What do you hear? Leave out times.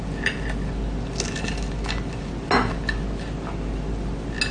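Metal fork clinking and scraping on a ceramic plate while cutting through a waffle.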